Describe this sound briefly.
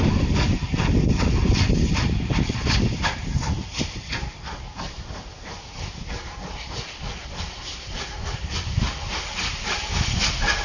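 West Country class 4-6-2 steam locomotive 34067 Tangmere working hard as it pulls a train away: a rapid rhythmic exhaust beat with steam hiss, growing louder as it comes past.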